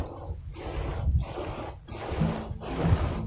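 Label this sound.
rooster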